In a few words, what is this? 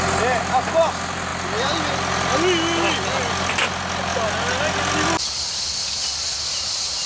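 truck engine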